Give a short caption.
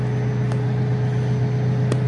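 Alfa Romeo 4C's 1750 turbocharged four-cylinder idling with a steady low hum, heard from inside the cabin. Four light clicks from the dashboard switches and the climate-control knob sound over it.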